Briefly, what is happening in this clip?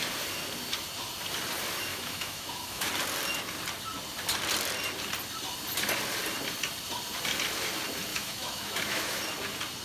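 1971 Bobst SP 1260 E autoplaten die-cutting press running.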